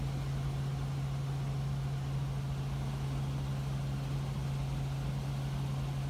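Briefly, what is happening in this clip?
Helicopter cabin noise in level flight: the engine and rotors make a loud, steady drone, led by a low hum that holds one pitch.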